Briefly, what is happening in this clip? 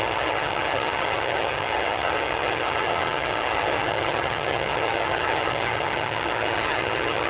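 Small benchtop metal lathe running steadily at about 1000 RPM under power feed, with a constant motor and gear whine, while its tool takes a light final cut of about three thousandths of an inch off an Edison wax phonograph cylinder.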